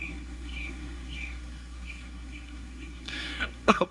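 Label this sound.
bird, man groaning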